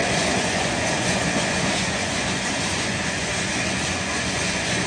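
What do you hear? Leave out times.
Freight train hauled by two electric locomotives running through a station without stopping.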